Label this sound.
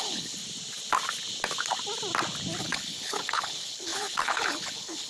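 knocking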